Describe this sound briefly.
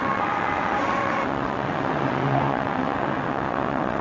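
French two-tone emergency siren, the 'pin-pon', switching steadily back and forth between a high and a low note. It is heard over the steady rush of motorway traffic.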